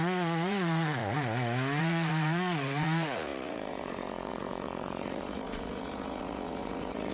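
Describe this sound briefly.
Stihl two-stroke chainsaw sawing through a coconut palm trunk. It revs high under load in three spells, with the pitch wavering through the cuts, and drops to idle between them.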